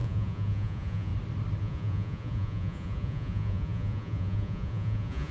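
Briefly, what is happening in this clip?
Steady low rumble of road traffic, heard from inside a glass-walled footbridge.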